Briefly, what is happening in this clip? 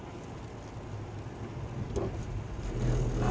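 Car driving on a wet road, heard from inside the car.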